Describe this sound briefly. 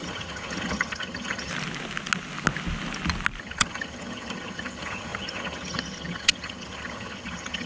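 Light rain falling on a lake: a faint steady hiss with scattered sharp ticks of drops landing nearby at irregular moments.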